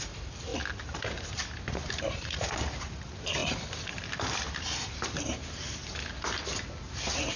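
Irregular footsteps and scuffs on a wet rock cave floor, a scatter of short knocks with one sharper one about two and a half seconds in.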